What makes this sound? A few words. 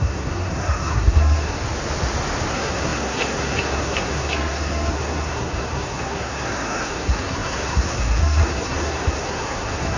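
bird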